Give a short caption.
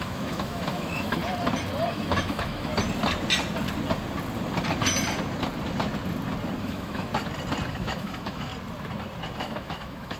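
Narrow-gauge train hauled by a Decauville 0-4-0 steam locomotive passing.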